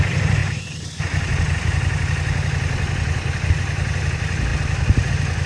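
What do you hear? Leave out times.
Wind buffeting the microphone.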